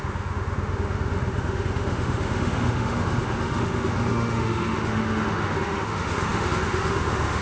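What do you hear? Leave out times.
2013 Victory Cross Country Tour's 106-cubic-inch V-twin engine running.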